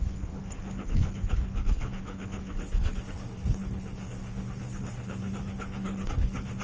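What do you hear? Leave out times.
Dog panting close to the microphone, rapid and regular, with several low thumps.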